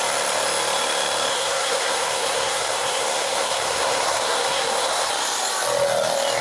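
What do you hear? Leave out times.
Modern M-2200L electric jigsaw running.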